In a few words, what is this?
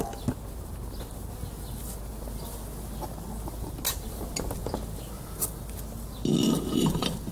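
pot lid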